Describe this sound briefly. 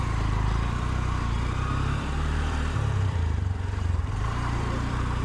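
Honda Shine motorcycle's single-cylinder four-stroke engine running at low revs on a rough dirt trail, its firing pulses evenly spaced.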